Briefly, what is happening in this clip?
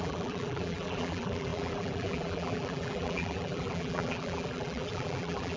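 A James Burns BB38A Wire-O closing machine running with a steady hum, while it is worked to close wire-bound books.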